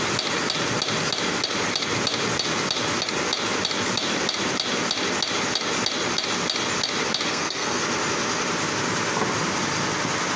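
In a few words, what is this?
hammer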